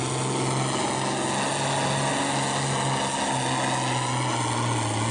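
Diesel engine of a Pro Farm pulling tractor running flat out under heavy load as it drags a weight-transfer sled, a steady engine note with a thin high whistle above it.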